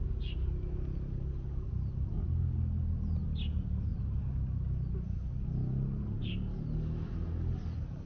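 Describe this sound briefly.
A steady low rumble.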